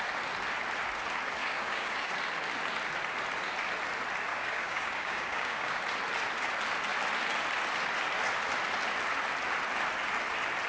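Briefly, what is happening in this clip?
Large audience applauding.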